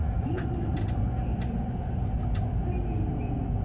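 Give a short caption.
Railway station platform ambience: a steady low rumble with a constant hum, broken by a few short sharp clicks.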